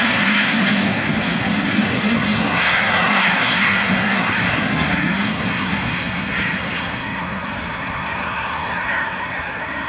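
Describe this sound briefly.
Airbus A320-214's twin CFM56-5B turbofan engines spooling up to takeoff thrust.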